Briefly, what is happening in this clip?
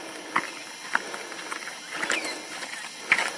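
Footsteps on a gravel trail at a walking pace.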